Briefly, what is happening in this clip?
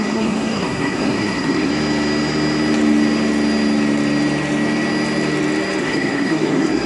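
Sanitaire SC679J commercial upright vacuum running steadily with a high whine, pushed across low-pile carpet.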